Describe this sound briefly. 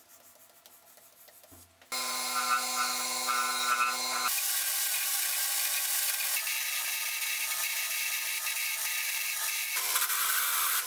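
A wood lathe running in three spells, each switched on and cut off abruptly, with a steady motor whine that steps to new pitches and a hiss of abrasive or tool on the spinning lime-wood maraca head. Between the spells come light clicks and taps of handling.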